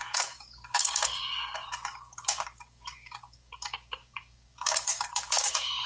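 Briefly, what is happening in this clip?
Plastic pieces of a Cube Extreme twisty puzzle clicking and clacking as it is turned quickly by hand. The turns come in three flurries with short pauses between.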